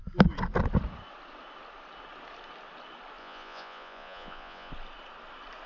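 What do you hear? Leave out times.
Steady rushing and gurgling of river water.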